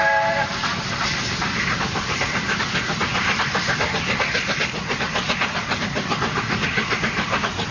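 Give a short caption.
Steam locomotive hauling a passenger train past, its exhaust beating rapidly over the rumble of the train on the rails.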